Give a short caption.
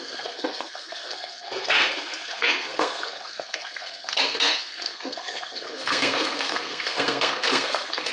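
Metal cookware clinking and knocking several times, sharp separate strikes, over a stainless steel pot of stock boiling.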